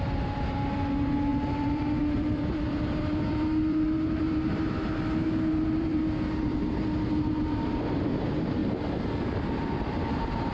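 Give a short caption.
Superbike engine running at a steady cruising speed, heard from the rider's seat under heavy wind rush; the engine note wavers slightly in pitch a few times but never revs hard.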